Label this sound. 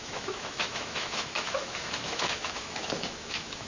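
puppy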